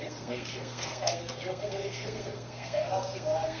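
Dogs eating from stainless steel bowls: faint clinks against the metal and chewing, with a sharper click about a second in.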